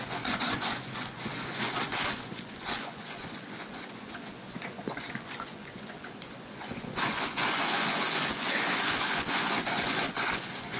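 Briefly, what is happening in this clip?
Boxer dog tearing and chewing tissue paper: crinkling and rustling with sharp crackles, coming in several longer loud stretches with quieter rustling between.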